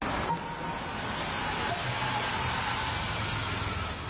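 Steady city street traffic noise, a continuous low rumble of vehicles, with a short sharp sound about half a second in.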